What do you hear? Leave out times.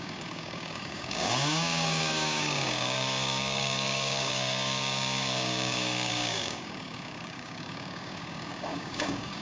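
Stihl two-stroke chainsaw cutting through a fallen tree trunk, the engine pitch dipping and recovering under load.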